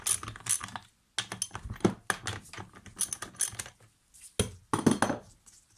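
Socket wrench loosening and removing the bar nuts on the side cover of a Stihl MS 391 chainsaw: a run of irregular metallic clicks and clinks, with one sharper knock about four seconds in.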